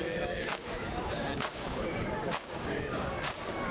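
A crowd of men performing matam, striking their bare chests with their open hands in unison. There are four loud, sharp slaps, evenly spaced a little under a second apart, over men's voices chanting a mourning lament.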